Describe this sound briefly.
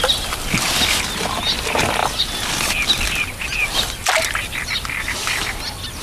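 Scattered short bird calls over a quiet outdoor background, with irregular rustles and a few sharp clicks.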